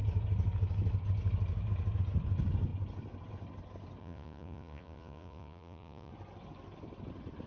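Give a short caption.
A 1964 MGB roadster's 1.8-litre four-cylinder engine runs at a steady low speed as the car drives slowly past.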